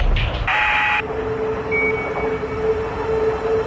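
Duct tape pulled off the roll in quick rasping rips, then a steady low drone tone with a short high beep about two seconds in.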